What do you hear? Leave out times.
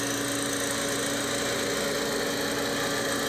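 Gravely zero-turn mower's engine running.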